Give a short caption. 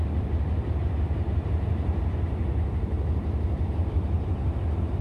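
Hitachi diesel-electric locomotive No. 4505 idling at a standstill: a steady, deep, unchanging drone.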